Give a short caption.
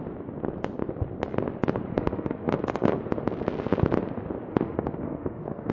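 Many fireworks going off at once across a city: a dense, unbroken rattle of bangs, pops and crackles from rockets and firecrackers that overlap with no pause.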